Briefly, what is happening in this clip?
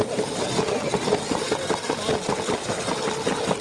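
Lego train's small electric motor running with a steady whine and a fast, dense rattle of its wheels on plastic track, heard close up from on board the moving train.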